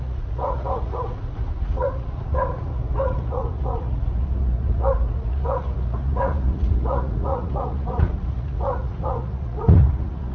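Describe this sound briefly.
A pickup truck engine running loudly as the truck and its trailer pull past close by.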